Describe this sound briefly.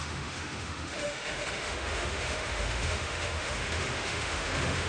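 Lionel Berkshire model steam locomotive pulling Madison passenger cars around O-gauge track.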